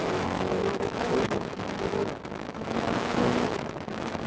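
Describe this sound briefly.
In-car sound of a Lada WTCC touring car's turbocharged four-cylinder racing engine under hard throttle, climbing in pitch through each gear and dropping back at the upshifts.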